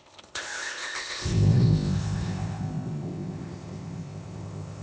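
2012 Ram 1500 engine being started: the starter cranks for about a second, the engine catches and revs up briefly, then settles into a steady idle.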